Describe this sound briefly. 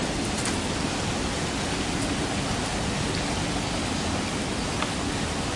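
Steady hiss of water running over the rocks of a courtyard pond feature, with a few faint ticks.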